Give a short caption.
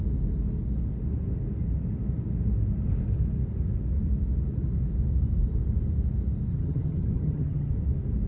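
Jet airliner on its takeoff roll heard from a window seat inside the cabin: a steady deep rumble from the engines at takeoff power and the wheels on the runway, with a faint high whine over it.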